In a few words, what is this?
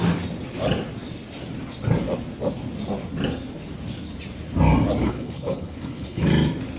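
pig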